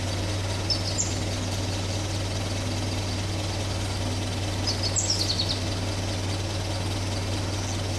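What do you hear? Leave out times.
Scattered short bird chirps and calls, including runs of quick repeated high notes, over a steady low hum.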